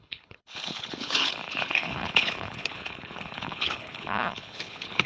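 Dry leaves and twigs crackling and rustling underfoot as someone moves through forest undergrowth. It starts abruptly about half a second in, after near silence, and goes on as a dense run of small crackles.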